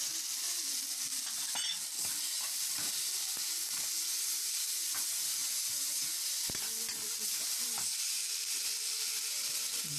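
Tomatoes, onions, ginger and miso sizzling as they sauté in a hot metal wok, stirred with a metal spatula that scrapes and clinks against the pan, with a sharp scrape about one and a half seconds in.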